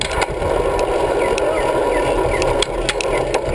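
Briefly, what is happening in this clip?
Ride noise picked up by a camera mounted on a moving bicycle: a steady rush of wind and tyres on the paved road, with frequent small rattles and knocks from the bike and its metal rack.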